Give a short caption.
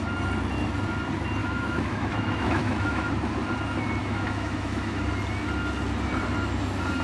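Diesel engine of heavy earthmoving machinery running steadily while a reversing alarm beeps at an even pace, with a few sharp knocks over it.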